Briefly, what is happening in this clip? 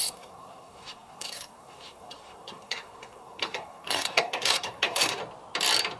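Ratchet wrench clicking in quick runs as the nuts on the ladder mount's carriage bolts are tightened, with short pauses between runs.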